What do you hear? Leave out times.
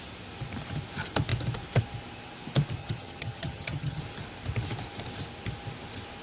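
Typing on a computer keyboard: a run of irregular key clicks, some louder strokes among them.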